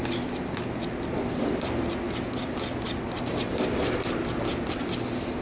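A small metal scraper scratching at the paint on a canvas in quick, irregular short strokes, over a steady low hum.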